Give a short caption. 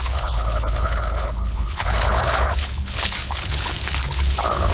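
Two broody hens sitting on eggs, clucking in many short repeated calls, with rustling of the woven sack and dry leaves of the nest now and then.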